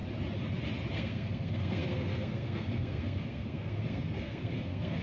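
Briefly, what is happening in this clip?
Train running across a steel truss bridge, heard from inside a carriage: a steady rumble of wheels on rail with a few faint clacks.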